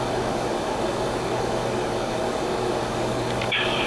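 Steady hiss with a low hum in a pause between trunked-radio transmissions on a handheld scanner. Just before the end comes a short burst of narrow, radio-band audio as the next transmission starts.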